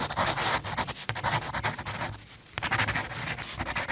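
Pen scratching over paper, a quick run of scratchy strokes in two stretches with a brief gap about two and a half seconds in.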